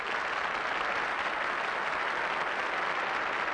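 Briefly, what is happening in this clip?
Audience applauding.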